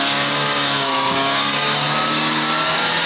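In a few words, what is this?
car engine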